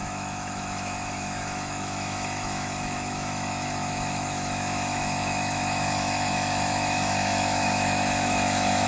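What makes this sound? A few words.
power sprayer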